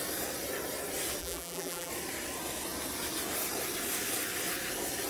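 A steady stream of water pouring and splashing onto an upturned plastic tub holding a frozen block of Coca-Cola.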